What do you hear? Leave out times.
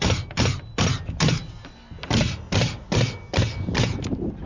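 Pneumatic framing nailer firing nails through plywood sheathing.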